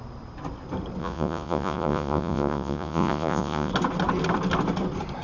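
Hands working stiff electrical wires and fittings at an AC condenser's contactor: a run of irregular clicks, taps and scrapes that starts about half a second in and thins out near the end.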